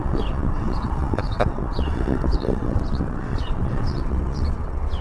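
A small bird chirping over and over, short falling chirps about twice a second, over a steady low rumble of wind on the microphone.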